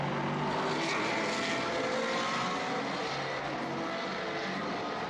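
Prototype race car's engine running at speed as the car goes by on the circuit, a steady pitched drone with a hiss of tyres and air, easing off a little near the end.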